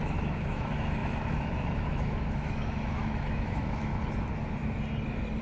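Helicopter flying past overhead: a steady engine and rotor drone.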